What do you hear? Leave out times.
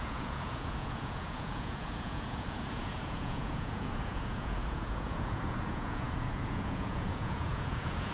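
Steady city street traffic on wet roads: the hiss of tyres on the rain-soaked street and the low rumble of passing cars.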